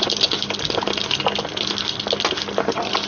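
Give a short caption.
French bulldog eating moist food from a bowl: steady wet smacking and chewing with many small sharp clicks.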